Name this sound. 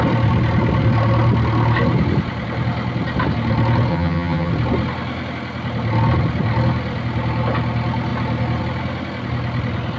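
backhoe loader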